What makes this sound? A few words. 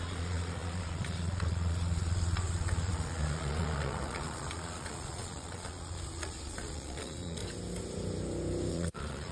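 frying pan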